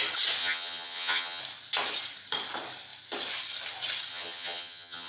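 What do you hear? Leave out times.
Metal spoon scraping and knocking against a stainless-steel pan in irregular strokes, stirring grated coconut into bubbling, sizzling cane-sugar syrup with ghee as the sweet filling cooks down.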